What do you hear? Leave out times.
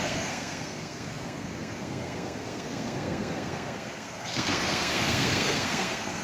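Ocean surf breaking and washing up a sandy beach in repeated surges.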